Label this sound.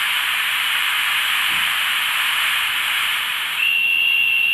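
model steam locomotive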